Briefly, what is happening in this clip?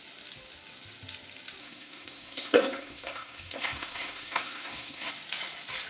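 Shallots, green chillies and curry leaves frying in a pan, sizzling steadily while a spoon stirs and scrapes them.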